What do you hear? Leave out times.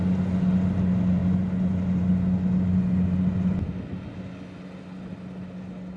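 Kubota DC-70 Plus rice combine harvester running steadily while cutting and threshing: a steady low engine hum under a broad mechanical rush.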